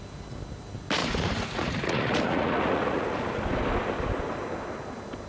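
A single loud rifle shot about half a second in, followed by a long noisy tail that swells and then fades away over about three seconds.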